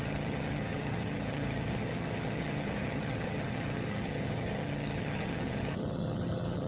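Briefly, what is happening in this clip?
Steady engine and machinery noise on an airfield flight line, with a constant hum and a few steady tones.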